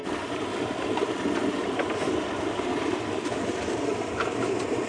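Stream water rushing steadily among boulders, with a few faint knocks as bamboo poles are handled.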